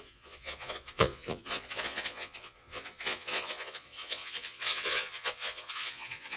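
Thin clear plastic packaging crinkling and crackling in irregular bursts as hands handle the sleeve and slide small paper cards out of it. A sharper click comes about a second in.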